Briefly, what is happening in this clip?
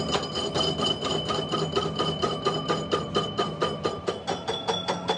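Old engine lathe running and cutting metal, with a steady high whine that shifts pitch a few times.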